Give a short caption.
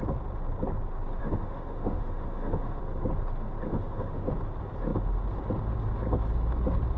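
Car cabin noise while driving in heavy rain: engine and tyres on a wet road.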